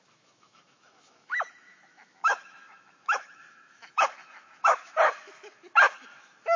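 A small dog barking excitedly while it plays in deep snow: about eight sharp barks in a row, starting a second in, roughly one every three-quarters of a second.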